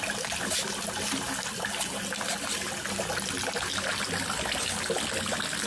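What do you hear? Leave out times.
Water trickling and splashing steadily into a swimming pool, with many small irregular splashes.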